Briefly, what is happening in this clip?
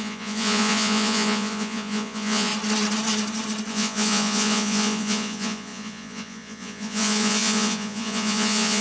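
Centre lathe running with a steady motor and gear hum while a wide parting tool is hand-fed into the turning workpiece to cut a square groove, at the reduced spindle speed used to avoid chatter.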